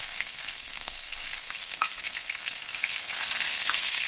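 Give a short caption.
Sliced peppers, tomatoes, onion and a burger patty sizzling in a ridged grill pan over a campfire: a steady frying hiss with many small pops and crackles.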